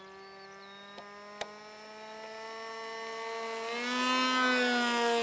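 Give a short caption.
Two-stroke Thunder Tiger .46 glow engine of an RC model airplane flying overhead, a steady buzzing drone.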